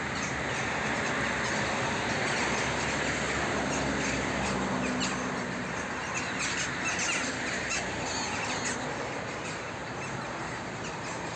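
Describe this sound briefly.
Outdoor background noise with birds calling and a steady low hum like a distant engine.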